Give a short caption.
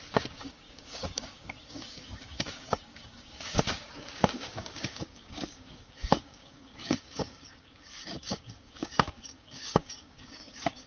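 Irregular clicks, knocks and clatters, like utensils and objects being handled.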